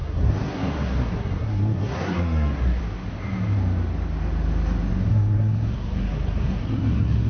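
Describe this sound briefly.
A 2006 Chevrolet's 3.5-litre V6 engine running in a salvage yard, idling and revved up and down a few times.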